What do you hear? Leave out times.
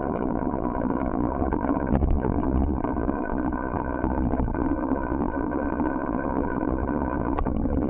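Steady wind buffeting on the microphone and tyre rumble from a bicycle riding over pavement, with frequent small jolts and knocks from bumps in the path.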